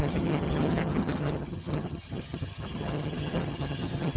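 SEPTA Broad Street Line subway train rounding a tight loop curve, its wheels squealing against the rails in a steady high tone over the low rumble of the cars passing close by.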